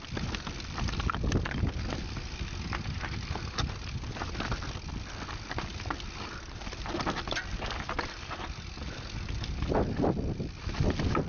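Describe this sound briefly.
Rocky Mountain 790 MSL mountain bike riding down a rocky, loose trail: tyres crunching over stones and gravel, with frequent short knocks and rattles from the bike over a steady low rumble.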